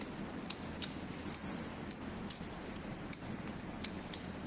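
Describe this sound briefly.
Torque wrench clicking as the camshaft bearing cap bolts on a cylinder head are torqued down.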